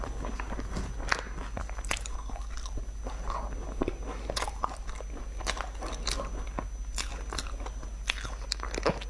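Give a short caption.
Close-miked biting, crunching and chewing of flaky sesame-topped pastries, the crisp crust crackling in quick, irregular clicks, over a steady low hum.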